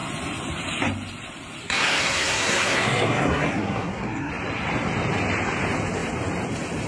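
Surface-to-air missile launch: a sudden loud rushing noise a little over one and a half seconds in as the rocket motor fires, carrying on as the missile climbs away. A steadier, quieter rushing noise comes before it.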